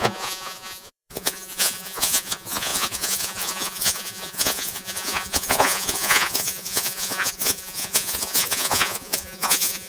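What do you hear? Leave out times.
Hands crushing and crumbling blocks of gym chalk: a dense, irregular run of dry crunches and crackles.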